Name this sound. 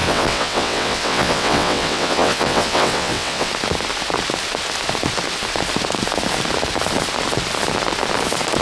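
rain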